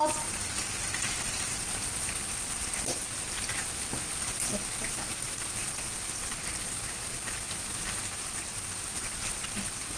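Chopped egg, beef and aromatics sizzling steadily in a hot nonstick wok, just after sweet soy sauce has been added. A few sharp clicks come from the silicone spatula against the pan.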